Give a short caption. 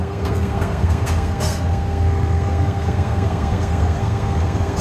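An oxy-fuel cutting torch hissing as it cuts through a steel axle shaft.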